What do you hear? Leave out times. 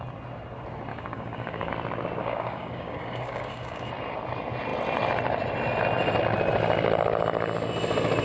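Mil Mi-2 helicopter flying past low.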